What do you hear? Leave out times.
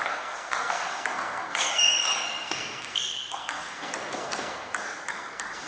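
Table tennis rally: the ball clicking against the rubber bats and the table in quick succession, ringing in a hall.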